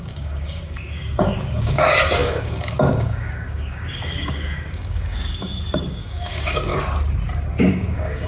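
Metal tongs knocking and scraping against a ceramic bowl and a non-stick kadai as cooked noodles are served: a few light clinks and two brief scrapes over a low steady hum.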